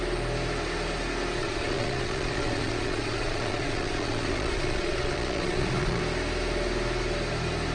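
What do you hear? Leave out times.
Mercedes KE-Jetronic petrol engine idling steadily in its warm-up phase after a cold start.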